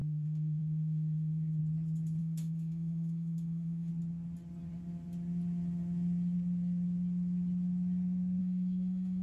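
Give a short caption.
Jet airliner heard from inside the cabin while it taxis: a steady low rumble.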